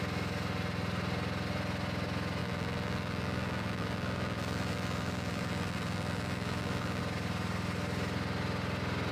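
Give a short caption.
Cub Cadet lawn tractor engine running steadily at an even speed.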